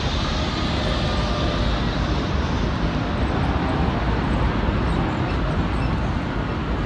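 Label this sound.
urban ambience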